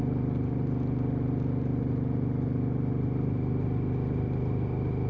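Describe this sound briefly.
Adventure motorcycle's engine heard from on board while riding.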